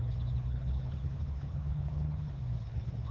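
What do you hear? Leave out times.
Outdoor ambience: a steady low wind rumble on the microphone.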